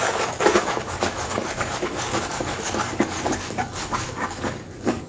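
Plastic-covered diamond painting canvas rustling and crinkling as it is rolled up by hand against the table, dying down near the end.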